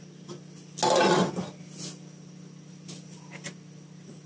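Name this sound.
pot lid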